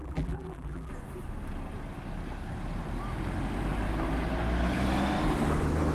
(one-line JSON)
{"title": "Magdalenski park, Slovenia - corners for one minute", "date": "2012-08-08 15:34:00", "description": "one minute for this corner - jezdarska ulica and žitna ulica", "latitude": "46.55", "longitude": "15.64", "altitude": "280", "timezone": "Europe/Ljubljana"}